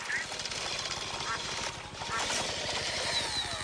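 Helicopter rotor beating, a rapid, steady low pulsing, with a falling whine near the end.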